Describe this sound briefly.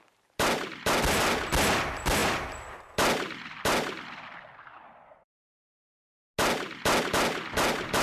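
A volley of about six loud gunshots.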